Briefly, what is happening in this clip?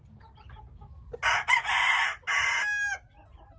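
Gamecocks crowing.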